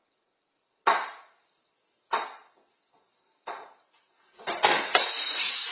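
A bowl knocked about on a table by a dog, four sharp knocks about a second and a half apart, then falling to the floor and shattering with a crash of many pieces that clatters on for about two seconds.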